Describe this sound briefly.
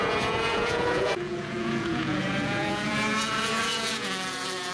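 Several road-racing motorcycle engines at high revs, their notes climbing in pitch as the bikes accelerate.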